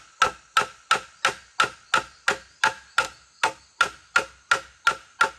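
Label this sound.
chopping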